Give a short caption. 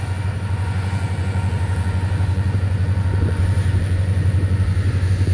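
Diesel-electric freight locomotive pulling away with its train of hoppers, its engine giving a steady heavy low rumble.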